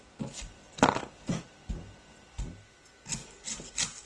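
Small kitchen knife peeling and trimming a broccoli stalk on a wooden cutting board: about a dozen short scrapes and light knocks at an uneven pace.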